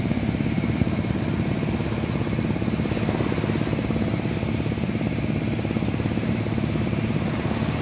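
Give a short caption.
Small waves washing up on a sandy shore: a steady surf wash.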